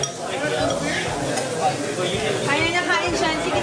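Busy restaurant table: voices talking while metal spoons and chopsticks clink against dishes and bowls.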